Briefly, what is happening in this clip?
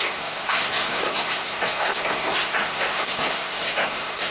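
Hands smoothing kraft paper along the edge of a cardboard cabinet: irregular crinkles, rustles and small taps.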